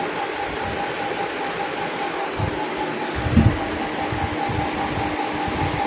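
Steady mechanical whir of a running appliance with a faint hum, and a soft low thump about three and a half seconds in.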